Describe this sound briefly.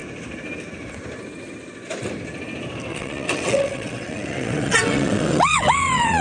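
Natural-gas-powered New Way Sidewinder side-loader garbage truck pulling away. Its engine note rises and grows louder as it accelerates past.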